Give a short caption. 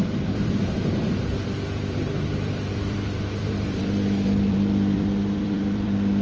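Electric commuter train running, heard from inside the carriage as an even low rumble.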